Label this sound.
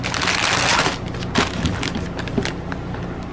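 plastic packaging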